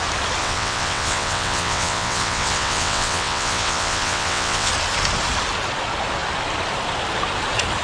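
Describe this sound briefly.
Stream water flowing in a steady rush, with a low rumble underneath.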